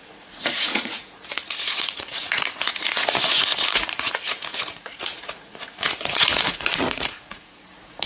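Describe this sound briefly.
Wrapper of a chocolate surprise egg crinkling as it is unwrapped by hand, in irregular bursts with sharp clicks in between.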